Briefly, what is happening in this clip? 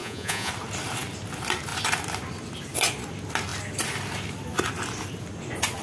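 Metal kitchen tongs clicking now and then against a stainless steel bowl as a roll is turned in panko breadcrumbs: a few short sharp clicks over faint crumb rustling.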